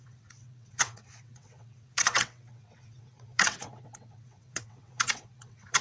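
Pink glossy slime squeezed and pressed between the fingers, making a string of sharp pops and clicks about once a second.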